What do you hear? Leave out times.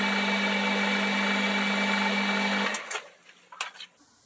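Metal lathe running steadily with a hum and whine, its four-jaw chuck spinning while a tool trues up the outside of a nylon split bush.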